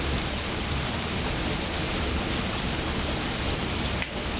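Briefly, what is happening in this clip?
Heavy rain falling steadily, an even patter of drops on surfaces.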